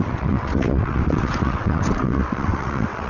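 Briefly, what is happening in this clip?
Footsteps on a tarmac forecourt, irregular soft thuds, with wind buffeting the microphone of a handheld camera and a faint steady background hum.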